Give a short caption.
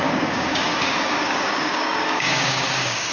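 Automatic conveyor-belt vacuum packing machine running: a steady mechanical noise with occasional sharp knocks and a few short bursts of hiss.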